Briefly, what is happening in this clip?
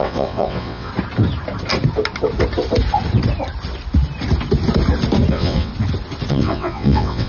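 Shamo gamefowl clucking.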